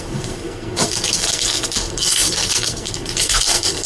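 Foil trading-card pack crinkling in irregular bursts as it is handled and torn open, with the loudest crinkle and a soft thump about three and a half seconds in.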